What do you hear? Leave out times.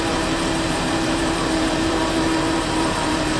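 Heavy diesel machinery engine running steadily at a constant speed as the crane holds a suspended mini excavator.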